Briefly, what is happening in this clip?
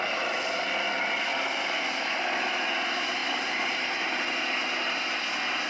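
Massey Ferguson farm tractor's diesel engine at full throttle, running steadily under heavy load as it drags a tractor-pulling sled.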